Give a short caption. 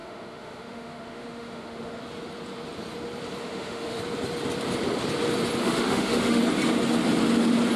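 Freight train approaching and passing.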